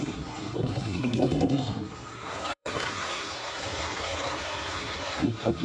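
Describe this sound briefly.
A vehicle's engine running as it drives along a street, with road and wind noise that swells and eases.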